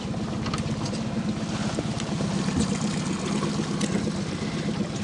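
Boat motor running steadily at trolling speed, with a constant low hum and a few faint clicks over it.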